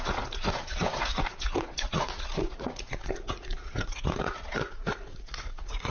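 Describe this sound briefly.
Hard ice chunks being bitten and chewed right at a clip-on microphone: dense, continuous crunching and crackling as the ice breaks between the teeth.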